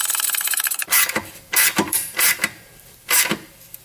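Ratchet wrench clicking as it tightens the bolt of an exhaust link-pipe clamp: a fast run of ticks in the first second, then several separate clicks spaced out.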